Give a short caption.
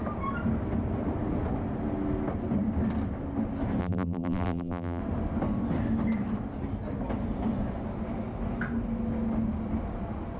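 Running sound of a JR 201 series electric train, recorded aboard the motor car MoHa 200-200: a steady rumble and hum with scattered sharp clicks as the wheels pass over rail joints. There is no chopper whine, since this car carries no chopper control.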